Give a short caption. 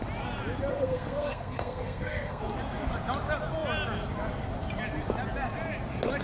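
Distant voices of players calling across a baseball field, with a few sharp knocks of ball play.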